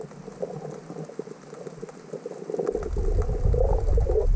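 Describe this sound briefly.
Underwater sound picked up by a camera beneath the surface: a steady crackle of small clicks over a faint hiss.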